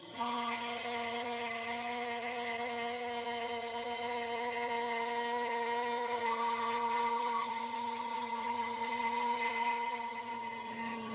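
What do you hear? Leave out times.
CNC router spindle milling a metal gun part: a steady high whine made of several tones, with the cutting noise of the bit in the metal.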